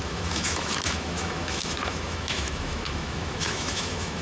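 Printed paper sheets of a manual being handled and leafed through by hand: soft rustling with several short, crisp paper crackles scattered through.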